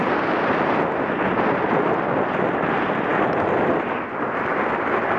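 Wind buffeting the microphone of a bicycle-mounted camera on a fast downhill ride, a loud steady rush that eases briefly about four seconds in.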